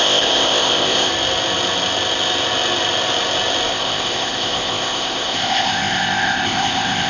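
Small electric drill motor of a DM-200 optical lens drilling machine running steadily, its bit drilling a hole through a spectacle lens. About five and a half seconds in, a further steady lower hum joins the sound.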